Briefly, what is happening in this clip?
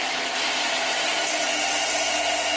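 Belt grinder switched on: a couple of clicks.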